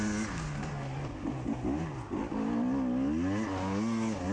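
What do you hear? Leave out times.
On-board sound of a two-stroke hard enduro motorcycle engine under constant throttle work on rough climbing terrain. Its pitch rises and falls over and over as the rider blips and rolls the throttle.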